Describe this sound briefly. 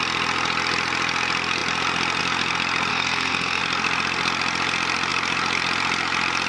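Massey Ferguson tractor's diesel engine running steadily under load as it tows a sand-laden trolley through soft wet sand.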